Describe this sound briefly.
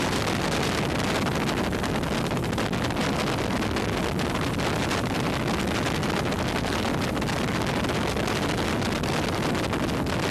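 Tow boat's motor running steadily at speed, mixed with heavy wind buffeting on the microphone and the rushing hiss of spray thrown up by a barefoot water skier.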